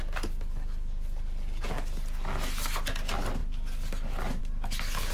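Rustling, rubbing and small clicks of an object being handled and fiddled with, coming and going in short bursts, over a steady low hum.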